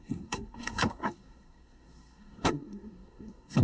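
Several sharp plastic clicks from handling a Citroën C3-XR's sun visor and its vanity-mirror cover, then a louder, heavier thump near the end as the visor is swung up against the headliner.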